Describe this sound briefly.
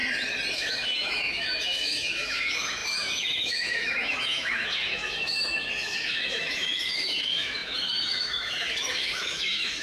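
Several caged white-rumped shamas (murai batu) singing at once in a songbird contest: a dense, unbroken tangle of overlapping whistles and chatter, with bursts of very fast high trills.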